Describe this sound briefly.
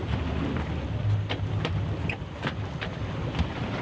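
A fishing boat's engine running steadily under way, with wind noise on the microphone. A few sharp knocks stand out.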